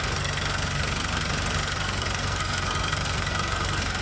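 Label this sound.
diesel engine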